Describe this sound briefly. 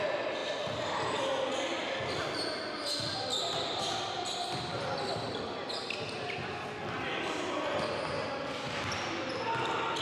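Basketball being dribbled and bounced on a hardwood gym floor, with players' voices, all echoing in a large hall.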